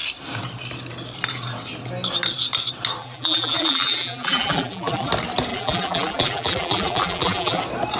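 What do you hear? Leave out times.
Sourdough pancake batter being beaten by hand with a wire whisk in a mixing bowl: a fast, busy clicking and scraping of the wires against the bowl, with clinks of a metal spoon. One sharp knock.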